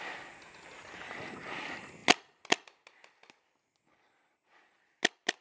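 Magfed paintball markers firing: sharp single cracks about two seconds in and again soon after, then three quick cracks near the end. Before the first shot there is a rustling movement noise.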